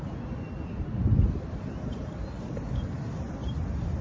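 Wind buffeting the microphone: a steady low rumble with a stronger gust about a second in.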